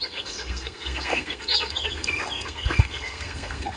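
A dog panting hard, tired and hot after a long walk.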